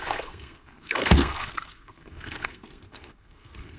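A hooked bass thrashing and splashing at the surface beside a kayak as it is landed, the loudest splash about a second in. Quieter sloshing and a few small knocks follow.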